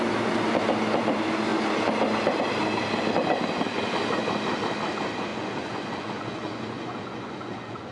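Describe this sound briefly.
A six-car JR West 117 series electric multiple unit running past.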